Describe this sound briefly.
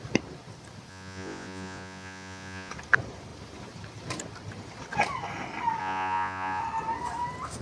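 A wooden spoon stirring curry gravy in a pan, with a couple of sharp taps of the spoon against the pan.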